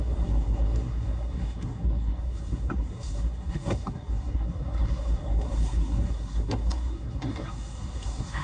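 Car driving slowly, heard from inside the cabin: a steady low engine and road rumble.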